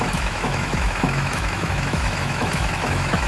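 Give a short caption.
A rock bouncer buggy's engine revs.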